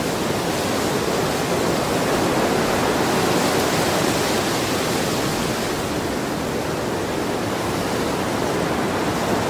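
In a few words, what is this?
wind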